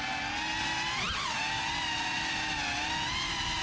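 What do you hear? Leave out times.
FPV quadcopter drone's brushless motors and propellers whining, the pitch wavering with the throttle, with two quick surges up and back down.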